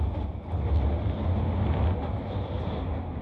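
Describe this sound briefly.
SkyTrain car running at speed, heard from inside: a steady rumble with rhythmic wheel clatter.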